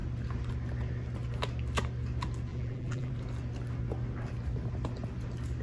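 Dog gnawing on a hand-held chew stick: faint, scattered clicks of teeth on the chew over a steady low hum.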